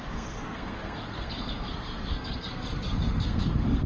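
A small bird calling a rapid series of short, downward-slurred high notes, about four or five a second, over a steady low outdoor rumble that swells into a low thump near the end.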